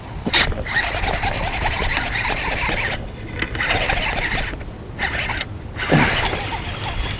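Shimano Curado 201 HG baitcasting reel being cranked in several short spells, a rough gear whirr, with a sharp click about half a second in and a brief falling swish about six seconds in.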